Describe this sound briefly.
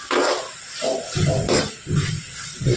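A metal spatula stirs and scrapes onion-tomato masala frying in a kadhai, over a steady sizzle.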